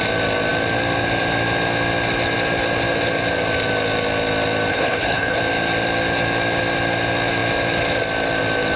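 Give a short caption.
Onboard sound of a small racing kart's engine running hard at race speed: a loud, steady drone whose pitch dips slightly and climbs back several times through the corners.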